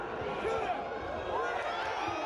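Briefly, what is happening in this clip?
Boxing crowd shouting and cheering at a knockdown, many voices at once.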